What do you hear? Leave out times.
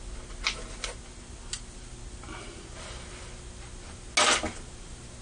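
Irregular clicks and knocks of a screwdriver and small metal parts against the plastic housing of a McCulloch Mini Mac 30 chainsaw being taken apart, with a few sharper knocks among quieter taps.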